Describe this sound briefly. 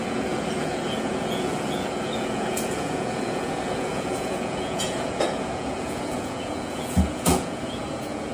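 Kitchen handling sounds.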